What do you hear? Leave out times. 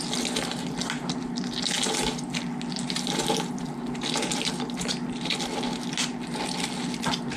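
A lemon half being twisted and pressed by hand on a plastic reamer juicer, giving quiet, irregular squishing and crackling of rind and pulp.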